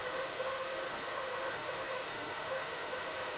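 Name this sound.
electric motor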